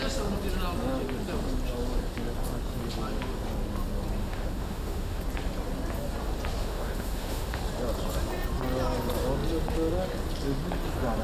Der Bus. Große Bergstraße. 31.10.2009 - Große Bergstraße/Möbelhaus Moorfleet
Gemüseladen-Kräuter Kühne 21
31 October 2009, ~16:00